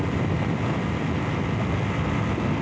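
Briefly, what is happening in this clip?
Honda CG 125's single-cylinder four-stroke engine running steadily at cruising speed, mixed with heavy wind and road rush on the helmet-mounted microphone.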